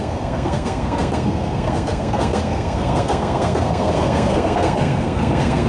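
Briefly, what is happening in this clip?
Indian Railways express train, the Deccan Queen, sounding its locomotive horn in a string of about eight blasts, some in two tones, as it runs through the station without stopping.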